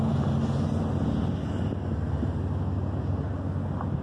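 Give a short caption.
A 2005 Chrysler Town & Country minivan's 3.8-litre V6 running as the van moves about a gravel lot.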